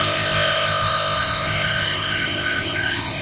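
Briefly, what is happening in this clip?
Align T-Rex 600 radio-controlled helicopter in flight.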